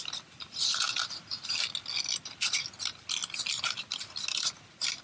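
Red cardstock petals rustling and crinkling under the fingers as they are pressed and held together for the glue to grab, in short irregular scratchy rustles.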